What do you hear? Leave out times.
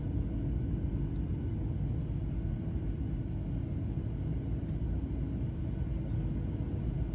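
Jet airliner cabin noise on approach: a steady rumble of the engines and airflow past the fuselage, with a few steady hum tones running through it.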